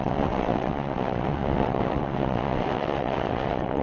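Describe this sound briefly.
Steady wind rush buffeting the microphone of a camera on a mountain bike speeding downhill, mixed with the rumble of the tyres rolling over a dirt and gravel trail.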